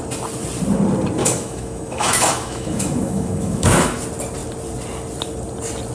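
Handling noises of a toy mystery box and its packaging being worked open: scattered rustles and light knocks, with one sharp knock about three and a half seconds in.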